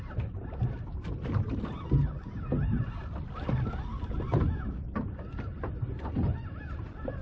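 Wind buffeting the microphone and choppy water slapping against a boat's hull, an uneven rumble with irregular knocks.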